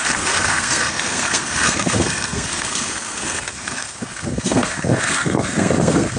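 Skateboard wheels rolling on pavement as an ollie off a curb is attempted, then a run of loud clattering knocks of the board striking the ground from about four seconds in.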